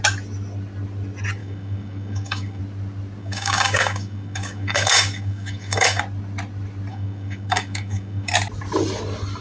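Small clicks, scrapes and rattles of a toy fire truck's plastic parts being handled and its rear box door worked open. The loudest is one sharp click about four and a half seconds in. A faint steady low hum runs underneath.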